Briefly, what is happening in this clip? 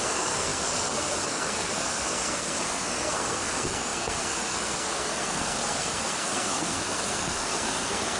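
Kurşunlu waterfall's water falling into its pool: a steady, even rush.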